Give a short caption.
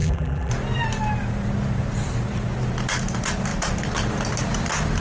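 Irregular sharp clicks and taps of a small plastic-packaged thermometer being handled and knocked about by a baby.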